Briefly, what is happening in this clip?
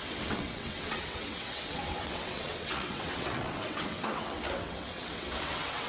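Production-line machinery running: a steady, loud hiss with a few scattered clicks.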